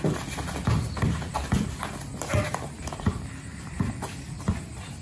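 A basketball being dribbled on a court: a string of sharp, irregular thumps, roughly two a second.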